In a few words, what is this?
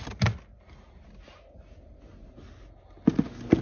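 footsteps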